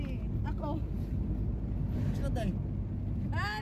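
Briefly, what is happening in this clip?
Steady low engine and road rumble heard inside a moving vehicle.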